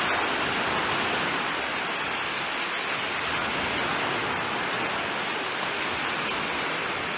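Steady wash of sea surf breaking on a sandy beach, an even hiss that swells slightly now and then.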